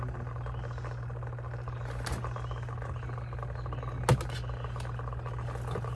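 Steady low hum with one sharp click about two-thirds of the way through.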